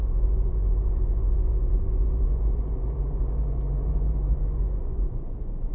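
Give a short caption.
Car driving on a tarred road, heard from inside the cabin: a steady low rumble of engine and tyres.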